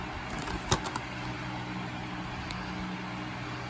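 A plastic Blu-ray case being handled and turned over: one sharp click and two smaller ticks about half a second in, over a steady low background hum.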